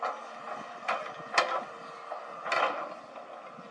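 Caterpillar hydraulic excavator running steadily under load while digging dry earth, with about four sharp metallic clanks and scrapes as the bucket and boom work, the loudest about one and a half seconds in.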